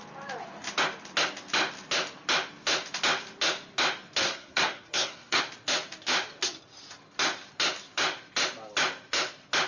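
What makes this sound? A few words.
hammer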